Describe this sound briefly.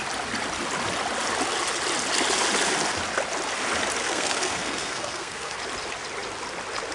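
Fast-flowing floodwater of a swollen river rushing past, a steady rush of water.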